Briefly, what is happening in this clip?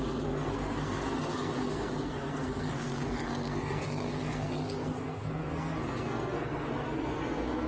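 A pack of asphalt Modified race cars lapping the oval, their V8 engines droning together. The sound swells and eases several times as the field comes past and moves away.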